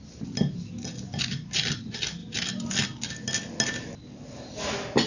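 A metal spoon scraping and tapping inside a stainless steel mesh sieve as it pushes cocoa powder and flour through into a glass bowl: a run of quick scrapes and light clicks, then a longer scrape and a sharp clink near the end.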